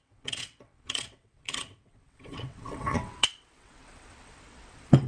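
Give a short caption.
Ratcheting die stock clicking as its die head is turned by hand to take it off a freshly cut half-inch BSP thread on an aluminium bar.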